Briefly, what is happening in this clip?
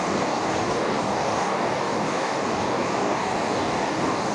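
Shallow river rushing over rocks: a steady, even rush of flowing water.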